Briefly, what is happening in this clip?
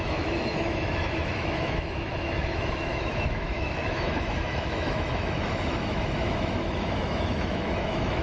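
Container wagons of a long intermodal freight train rolling past: steady rolling noise of steel wheels on the rails, with a few faint steady tones above it.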